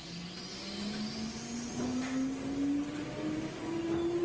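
Traction motors of a Jōmō Electric Railway train, a former Keio Inokashira Line car, whining as it accelerates away, the pitch rising steadily throughout, over running noise from the wheels and car body.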